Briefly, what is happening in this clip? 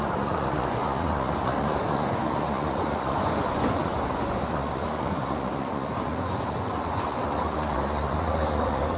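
Pressure washer in a car-wash bay.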